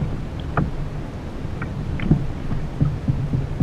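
Spinning reel being worked against a hooked fish on a bent rod: scattered sharp clicks, then a quicker run of soft low knocks in the second half, over a low steady hum.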